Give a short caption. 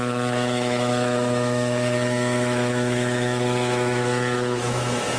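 CNC gasket cutting machine's pneumatic oscillating knife buzzing steadily as it cuts graphite gasket sheet.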